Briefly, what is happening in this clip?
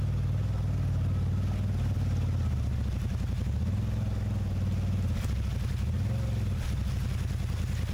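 CFMOTO ZFORCE 950 HO Sport side-by-side's V-twin engine running as the throttle opens and closes, its note rising and falling several times.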